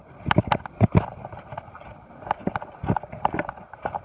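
Footsteps over rocks: irregular knocks and scuffs of shoes landing on stone, a few a second.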